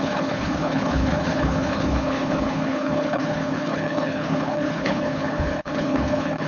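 Fuji Xerox DocuPrint C3300 colour laser printer running its start-up calibration: a steady mechanical hum of its motors and fans, with a few light clicks in the second half.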